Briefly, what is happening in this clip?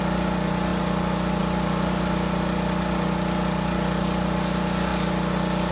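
Pressure washer engine running steadily at constant speed throughout, a strong even hum with no change in pitch, while the wand sprays water onto the house.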